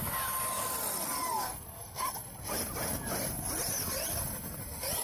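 KM X2 RC short-course truck's brushless motor, a 520 kV Leopard running on 8S, whining as it is driven, its pitch rising and falling as the truck speeds up and slows, with a held tone about half a second in that then drops away. A low rumble of wind on the microphone lies underneath.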